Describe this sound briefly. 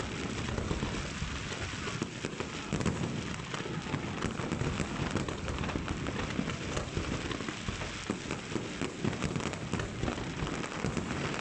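Fireworks display: a dense, unbroken crackle with many sharp bangs, from aerial shells bursting and volleys of comets being fired.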